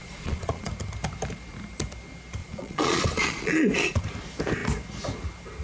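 Typing on a computer keyboard: scattered, irregular key clicks as a name is typed into a search box. About two and a half seconds in there is a louder breathy noise with a brief voice sound.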